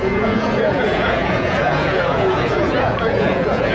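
Several people talking at once: busy restaurant chatter.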